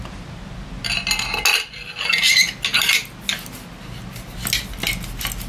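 Metal segments of a multi-function survival stick clinking and scraping against each other as a tool section is fitted on, starting about half a second in, followed by a few separate sharp clicks.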